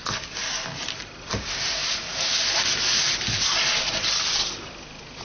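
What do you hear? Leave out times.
Card stock rustling and sliding under hands as a layered paper panel is positioned on a card base and smoothed flat with the palms.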